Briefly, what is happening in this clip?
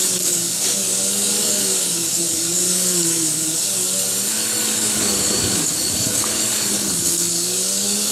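Upright vacuum cleaner running steadily as it is pushed back and forth into a thick pile of carpet lint and paper bits.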